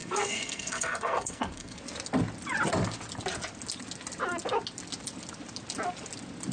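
A flock of chickens clucking as they feed, with short calls scattered throughout, the loudest a couple of sharp calls about two and a half and three seconds in.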